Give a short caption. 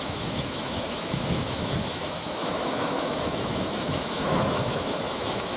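A chorus of cicadas keeps up a steady, high, rapidly pulsing drone, with faint low rumbles swelling now and then underneath.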